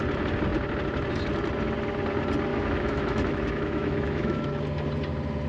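John Deere 50G compact excavator's diesel engine running steadily while the boom and bucket dig, heard from inside the cab.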